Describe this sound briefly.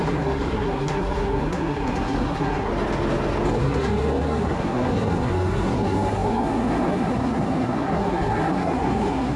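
Inside a 1994 TMC RTS transit bus with a Detroit Diesel Series 50 engine and Allison VR-731 automatic transmission: steady engine and road noise.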